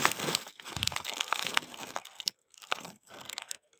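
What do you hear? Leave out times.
Rustling and crinkling of katuday (Sesbania grandiflora) leaves and flowers being handled right against the microphone.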